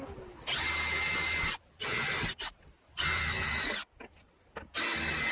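Cordless drill driving 3.5-inch exterior screws into a wooden siding batten, running in four short bursts of about a second each with brief pauses between.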